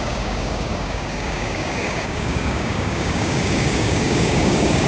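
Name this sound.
sea waves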